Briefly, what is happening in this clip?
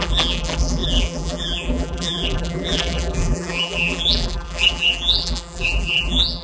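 Small songbirds chirping and twittering continuously, many short high notes one after another, over a low steady rumble.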